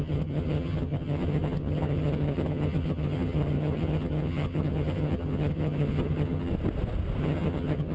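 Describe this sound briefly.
Yamaha XT1200Z Super Ténéré's parallel-twin engine and the rush of wind while riding at steady speed, heard as a steady low rumble through an open-backed GoPro housing on the rider's chest, which lets in heavy wind buffeting.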